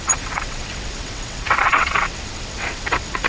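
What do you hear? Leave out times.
Northern cardinal cracking and crunching sunflower seeds in its bill right by the microphone.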